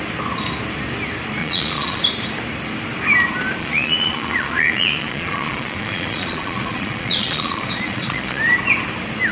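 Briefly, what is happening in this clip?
Several birds chirping and singing, with short overlapping calls and a note repeated again and again, over steady background noise with a faint low hum.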